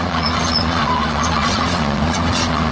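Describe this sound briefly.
Heavy diesel earthmoving machine engine running steadily, with frequent short clanks and rattles over it.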